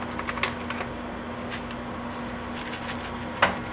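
Dried oregano leaves crumbled between the fingers and sprinkled into a pot: a few faint dry crackles and ticks in the first second, over a steady low hum. A single sharp click comes a little before the end.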